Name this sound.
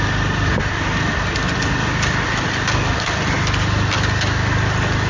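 engine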